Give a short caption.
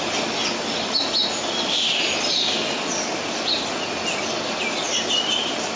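Small birds chirping and twittering over a steady background hiss, many short calls with some quick up-and-down slurred notes.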